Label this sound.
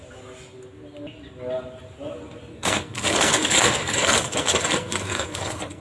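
spoon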